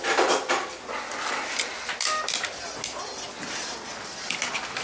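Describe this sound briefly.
Things being handled on a desk.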